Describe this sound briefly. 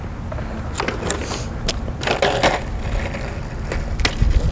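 Longboard wheels rolling over rough asphalt.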